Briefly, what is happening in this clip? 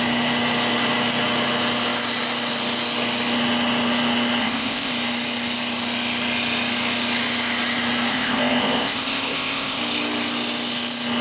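Wood lathe spinning a hammer-handle hickory cup blank while a hand-held turning tool hollows out its inside: a continuous rough scraping of the tool cutting the hard wood over a steady hum.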